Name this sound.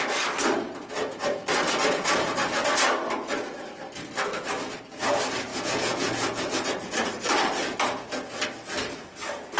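scraping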